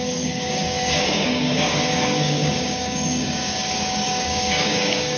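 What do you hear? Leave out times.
Workshop machinery running in a CNC router shop for cutting MDF: a steady hum with a constant whine over a hiss of noise.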